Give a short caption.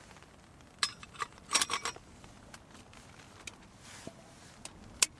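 Metal clinks and clatters of a Trangia cook set being handled: the brass simmer ring and a metal pot knocking against the stove and its windshield.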